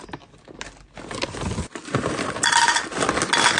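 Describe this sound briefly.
Plastic snack bag crinkling in repeated bursts as it is handled and torn open.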